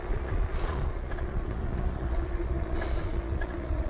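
Wind rushing over the microphone of a 3000 W 48 V e-bike at speed, with the electric motor's steady whine sinking slowly in pitch as the bike eases off.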